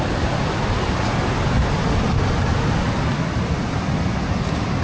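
Wind buffeting the microphone over a steady rush of surf: a continuous, even noise with a fluctuating low rumble.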